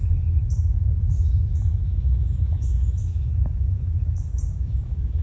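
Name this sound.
bird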